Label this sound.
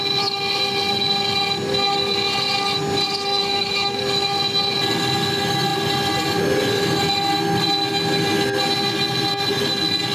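CNC router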